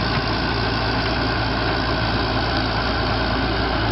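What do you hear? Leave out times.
Engine of a small crawler tractor running steadily under load as it drives across the field working a front-mounted rotary tiller.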